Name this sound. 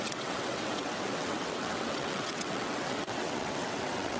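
river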